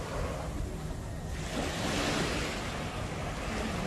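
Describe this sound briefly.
Small waves washing up on a sandy beach.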